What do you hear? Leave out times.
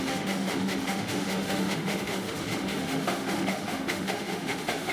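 Supari (areca nut) cutting machine running steadily, its motor humming under a fast, even clatter from the cutter slicing the nuts.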